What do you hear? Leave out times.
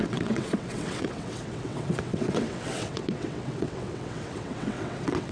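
Hands fiddling with a DVD box set case while trying to open it: scattered clicks and taps of the case.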